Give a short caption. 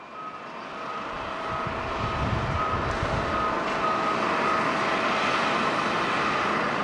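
Jet engines of an ANA Boeing 737-800 landing and rolling out on the runway: a steady rush of jet noise with a faint high whine.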